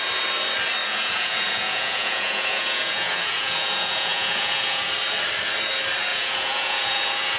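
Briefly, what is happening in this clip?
Revlon Perfect Heat Perfectionist 2-in-1 dryer brush running on its cool setting: a steady rush of air with a high motor whine, while the brush is drawn through hair.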